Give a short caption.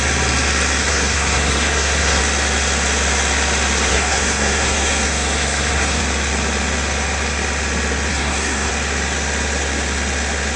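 Farm tractor's engine running steadily as it pulls an implement through a flooded, muddy rice paddy.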